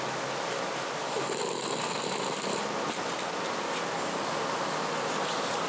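Cavalier King Charles Spaniel snoring softly, with one louder snoring breath about one and a half seconds in.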